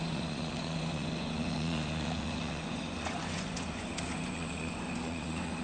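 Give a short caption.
A steady engine drone, a low hum of a few held tones, with a few faint clicks over it.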